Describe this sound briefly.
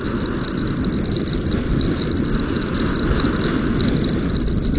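Wind buffeting the microphone of a camera carried downhill on a snowy ski trail.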